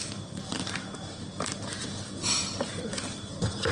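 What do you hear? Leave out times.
Plastic parts of a hands-free breast pump being handled and fitted together: light rubbing and small ticks.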